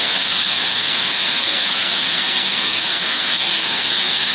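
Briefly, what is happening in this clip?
Merchant Navy class steam locomotive 35028 Clan Line venting steam: a loud, steady high hiss that holds unbroken throughout.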